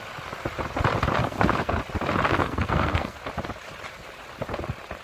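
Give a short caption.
Road vehicle driving over a rough, unpaved road: steady road and engine noise broken by many short knocks and rattles.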